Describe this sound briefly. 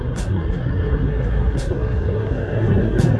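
Boosted Mini S electric skateboard riding at about 25 km/h: heavy wind rumble on the microphone over a steady high whine from the board's belt-drive motors.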